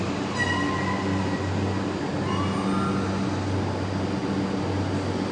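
Electric train running through the station: a steady rumble with a low hum, a brief motor whine about half a second in and a short rising whine around two and a half seconds in.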